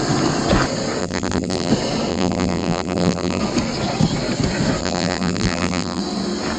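Scale RC crawlers' electric motors and gearboxes running, with small clicks and crackles of their tyres rolling over gravel and loose rock.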